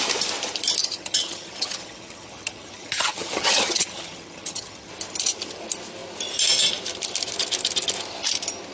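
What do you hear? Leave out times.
Irregular bursts of scraping with sharp metallic clinks and clicks, like small metal parts being handled and worked by hand.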